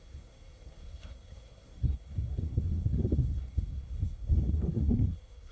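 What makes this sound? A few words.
hand tools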